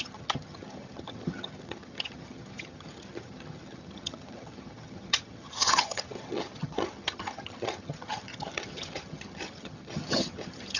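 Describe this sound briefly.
Close-miked eating by hand: chewing with small wet clicks, and several louder crunchy bites spread through.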